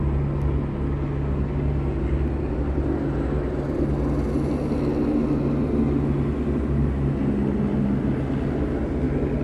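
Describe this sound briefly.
Helicopters flying overhead.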